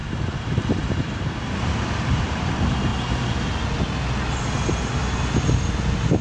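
Dodge Ram 5500 bucket truck's engine running steadily to drive the Terex HR40 aerial lift's hydraulics while the boom is raised, with a faint steady whine over an irregular low rumble.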